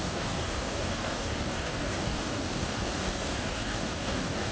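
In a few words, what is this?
river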